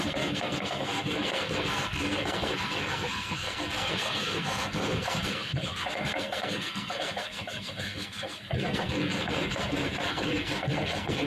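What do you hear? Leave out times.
A wrapped fingertip rubbing back and forth over drawing paper in quick short strokes, blending and smoothing pencil shading.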